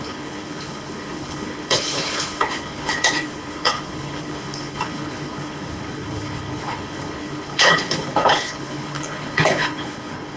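A metal serving spoon scrapes and clanks against a steel cooking pot and plate as chicken and okra curry is scooped out. The clinks come in scattered strokes, loudest about eight seconds in, over a steady low hum.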